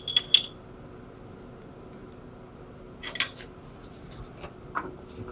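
Light metallic clinks of a steel spanner against the lathe's metal parts as a clamp is tightened: a quick cluster at the start, another about three and a half seconds in, and a couple of single ticks near the end.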